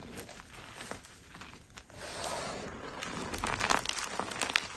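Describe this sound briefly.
Hands squeezing and crushing loose gym chalk powder, giving a run of irregular, crumbly crunching and crackling as the packed chalk compresses and breaks apart in repeated squeezes.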